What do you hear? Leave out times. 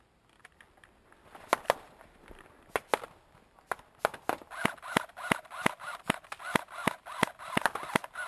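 Airsoft replicas firing single shots: a few scattered pairs of sharp pops.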